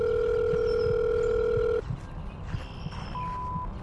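Telephone ringback tone: one steady ring lasting two seconds, then about a second later a short, higher beep, the tone that starts a voicemail recording.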